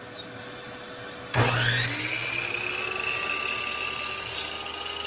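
Electric miter saw switched on about one and a half seconds in, its motor whining up to speed and running steadily as the blade is brought down through a thin wood strip. Near the end the trigger is released and the whine falls in pitch as the blade starts to spin down.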